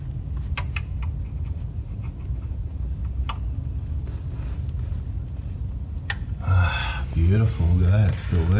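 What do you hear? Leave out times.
Irregular small metallic clicks and clinks of a hand tool working a glow plug loose from the cylinder head of a Toyota 1KZ-TE 3.0 L diesel, over a steady low hum.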